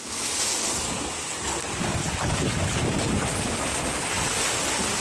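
Water splashing as two swimmers dive into a pool and race, heavy spray at the start and then steady churning from their kicks and strokes.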